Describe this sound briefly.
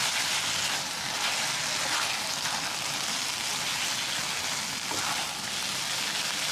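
Chili-and-shallot sambal paste sizzling steadily as it fries in a non-stick wok, with faint scraping and clicks from a spatula stirring and pushing the paste around.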